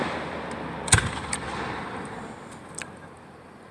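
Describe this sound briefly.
Aerial fireworks shells bursting overhead.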